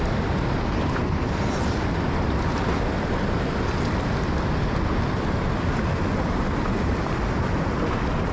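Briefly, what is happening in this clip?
Steady rush of flowing river water, mixed with wind buffeting the microphone.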